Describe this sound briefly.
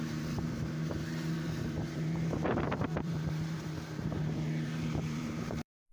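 Small passenger boat's motor running steadily at speed, with water rushing and splashing along the hull and wind on the microphone.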